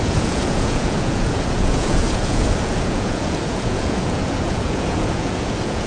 Tempelhofer Feld, Berlin, Deutschland - wind in grassland
a cold wind from south-west in dry gras and a group of poplar trees
(PCM D50)
Berlin, Germany, 27 December 2013, 13:30